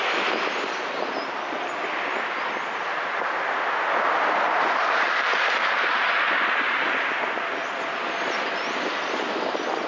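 Road and traffic noise from a car driving: a steady rush that swells to a peak about halfway through and fades again. Faint high bird chirps come in now and then.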